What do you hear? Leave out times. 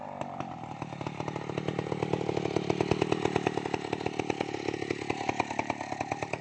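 Large two-stroke chainsaw, a home-assembled Stihl 070-type, cutting into a sengon tree trunk.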